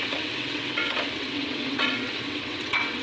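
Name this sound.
frying food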